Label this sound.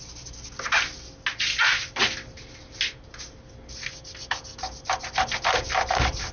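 cloth rubbing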